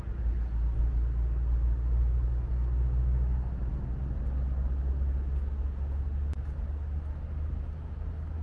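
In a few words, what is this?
wind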